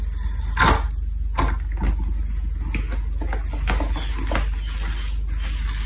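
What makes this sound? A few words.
grab bucket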